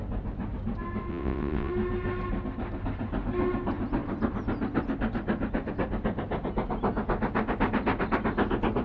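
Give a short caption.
Steam locomotive approaching under steam.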